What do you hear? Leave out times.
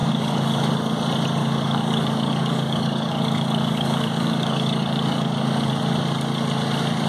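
Ford 8N tractor's four-cylinder gasoline engine running steadily as the tractor drives along.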